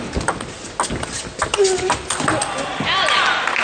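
Table tennis rally: the plastic ball clicks sharply off the rubber bats and the table at a quick, uneven pace. There are short voices in the hall about two seconds in and again near the end.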